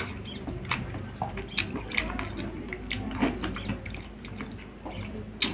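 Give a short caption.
A person eating rice by hand from a steel plate: chewing and many short mouth and finger clicks.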